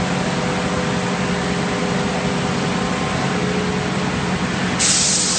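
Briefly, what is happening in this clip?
Double-layer vacuum vibrating terrazzo tile making machine running with a steady hum.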